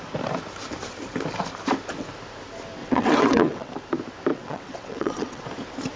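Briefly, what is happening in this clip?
An animal eating.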